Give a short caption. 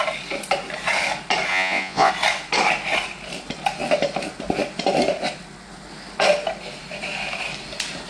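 Spoon scraping and clinking against a bowl as mascarpone cream is mixed by hand.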